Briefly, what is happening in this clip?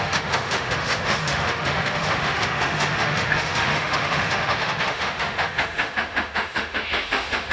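GWR King Class 6023 'King Edward II', a four-cylinder 4-6-0 steam locomotive, working a passenger train past at speed.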